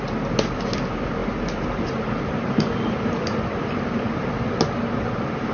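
Steady background hum and hiss with a handful of light, sharp clicks, the loudest right at the start, as the switch and the series-board test probes are handled.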